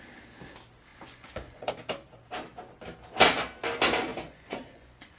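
An LCD TV's back cover panel being handled and lifted off its chassis: a series of knocks, clatters and scrapes, loudest about three seconds in.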